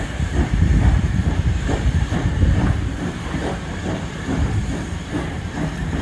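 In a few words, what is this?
train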